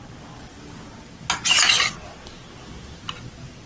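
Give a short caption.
Metal spoon against a steel bowl while scooping melted ghee.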